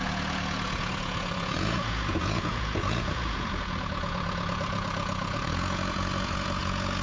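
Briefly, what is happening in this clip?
Nissan KA24E four-cylinder engine idling steadily just after first start following long storage, with a clicking from the spring-loaded plungers on the rocker arms. The plungers tend to clog with dirt and are slow to fill with oil after the engine has sat, which is very common on these engines.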